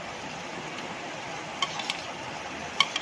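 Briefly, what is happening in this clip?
Eating from a plastic bowl.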